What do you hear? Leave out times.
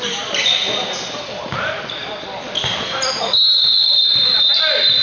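Indoor basketball game in a gym: a basketball bouncing on the hardwood, with players' voices echoing around the hall.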